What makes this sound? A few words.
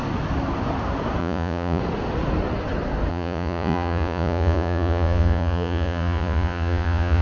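bus traffic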